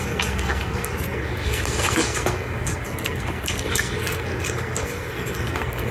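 A corgi nosing through a plastic bowl of chopped leafy vegetables, with faint, irregular crunching and chewing clicks; the loudest crunch comes a little past two seconds in.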